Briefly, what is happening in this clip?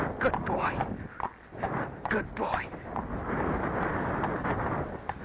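Wind rushing over a camera microphone, turned down low, with a faint muffled voice under it.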